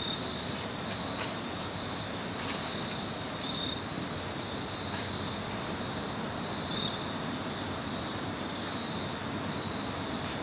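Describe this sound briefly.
Crickets singing: one continuous high-pitched trill.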